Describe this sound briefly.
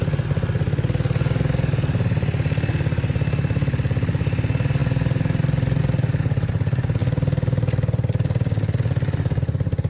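ATV (quad bike) engine running steadily and loudly at low revs, with little change in pitch.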